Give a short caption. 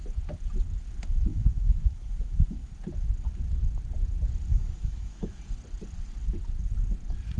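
Wind rumbling on the microphone of a boat on open water, with small slaps of water against the hull scattered through it.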